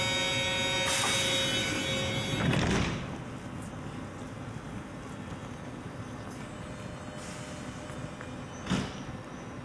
Gare d'Etterbeek, Ixelles, Belgique - Etterbeek station ambience
Trains passing by, a few birds, voice annoucement.
Tech Note : Ambeo Smart Headset binaural → iPhone, listen with headphones.
Brussel-Hoofdstad - Bruxelles-Capitale, Région de Bruxelles-Capitale - Brussels Hoofdstedelijk Gewest, België / Belgique / Belgien, 4 May 2022, 10:20